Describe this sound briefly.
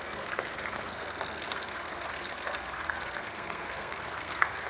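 Water trickling and splashing steadily in a homemade tabletop water fountain, a vortex swirling in a plastic kitchen container, with many small drips.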